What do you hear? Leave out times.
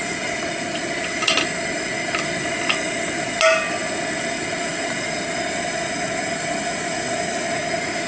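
Camp stove burner hissing steadily under a stainless pot.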